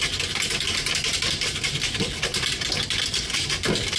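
A flat-bottomed whisk beating half-and-half in a tall clear pitcher, making rapid, irregular clicking and ticking as it strikes the sides and bottom.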